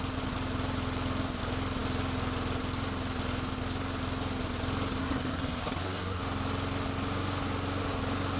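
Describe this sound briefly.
Briggs & Stratton push-mower engine running steadily at a fixed speed after its governor spring has been re-tensioned. The owner suspects its carburetor is not giving it enough gas.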